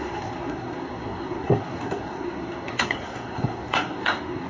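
Metal cutlery and kitchen things knocking and clinking on a bowl and tabletop: a soft knock about one and a half seconds in, then four sharp clicks over the last two seconds.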